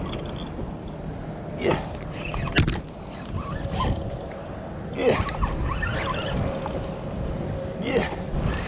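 Wind rumbling on the microphone, with a sharp click a little under three seconds in and a faint steady hum through the second half.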